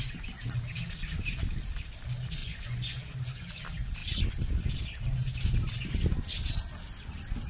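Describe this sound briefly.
Birds chirping and squawking in the background, many short high calls, over a low rumble.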